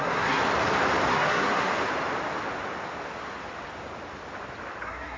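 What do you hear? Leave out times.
Small waves breaking on a cobble beach and washing back, in slow surges that swell and fade.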